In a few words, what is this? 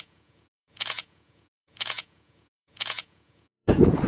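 camera shutter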